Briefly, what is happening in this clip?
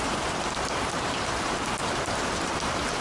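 Steady rain falling, an even hiss with scattered single drops ticking sharply now and then.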